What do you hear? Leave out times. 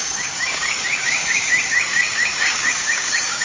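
Outdoor nature ambience.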